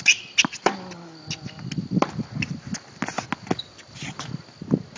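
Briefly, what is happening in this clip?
Tennis rally on a hard court: sharp pops of racket strikes and ball bounces, back and forth at irregular intervals, with shoes scuffing the court. A faint steady high whine runs underneath.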